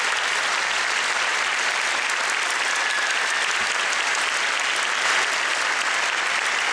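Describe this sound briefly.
Audience applauding steadily and loudly.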